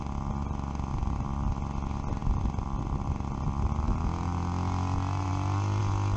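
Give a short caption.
New model airplane engine running in on a test stand: it runs steadily.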